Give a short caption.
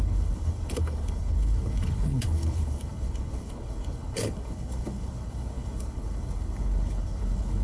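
Car driving slowly, heard from inside the cabin: a steady low road rumble.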